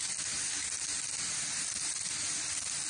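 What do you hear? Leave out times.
N gauge model trains running on plastic-sleepered model track: a steady hiss and rumble of small wheels rolling over the rails.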